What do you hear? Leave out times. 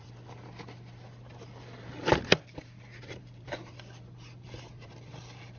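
Cardboard box being handled and unpacked by hand: scattered scrapes, rustles and knocks of the flaps and contents.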